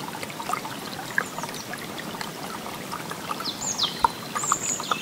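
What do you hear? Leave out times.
Small shallow stream trickling faintly over stones, a steady babble of little splashes. A songbird sings short bright phrases in three bouts.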